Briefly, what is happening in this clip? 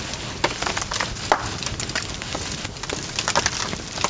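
Knife carving a spit-roasted rabbit on a wooden board: scattered clicks and taps of the blade against the meat, bone and wood.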